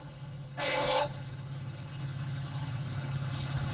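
WDP-4D diesel locomotive's horn: a long blast cutting off just after the start, then a short blast about a second in. After that the low rumble of the locomotive approaching at speed grows steadily louder.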